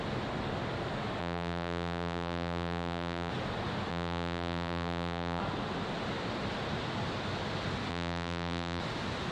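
Torrential rainstorm pouring onto a glass-and-metal canopy roof overhead: a loud, steady, overwhelming rush of rain. It cuts out for an instant near the end.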